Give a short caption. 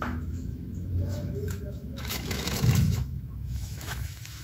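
Rustling and scuffing handling noise as a phone is moved around.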